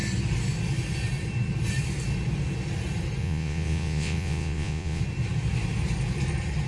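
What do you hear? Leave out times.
Freight cars of a BNSF manifest train, tank cars and covered hoppers, rolling past a grade crossing: a steady low rumble of wheels on rail, heard from inside a car.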